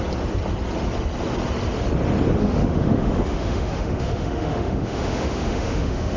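Wind buffeting the microphone of a camera on a moving four-wheel-drive ute, over a low rumble of the vehicle on a dirt track. The noise swells for about a second a couple of seconds in.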